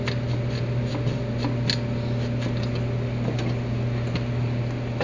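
Scattered light metallic clicks and rubbing as the shift collar is twisted and worked on the steering column, still stuck on the column. A steady hum runs underneath.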